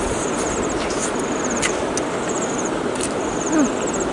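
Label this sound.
insect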